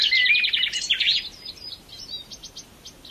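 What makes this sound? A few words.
bird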